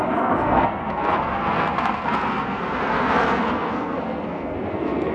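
F/A-18 Super Hornet jets flying overhead: a loud, steady jet roar that swells slightly and holds.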